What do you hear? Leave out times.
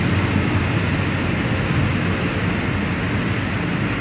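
Steady city traffic noise heard from an elevated metro platform, mixed with the running of Wenhu line rubber-tyred automated trains on the guideway. It is an even, continuous din with a low hum and no single event standing out.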